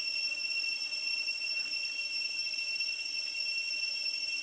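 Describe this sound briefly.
Insects in the forest keep up a steady, high-pitched buzzing drone that never breaks, with a few faint ticks from a knife slicing on a wooden chopping block.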